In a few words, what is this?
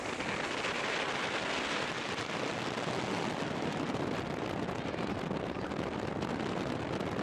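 wind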